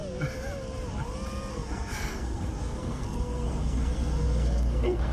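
FPV racing drone's motors whining, the pitch wavering up and down with the throttle, over the low rumble of a semi-truck that grows louder toward the end.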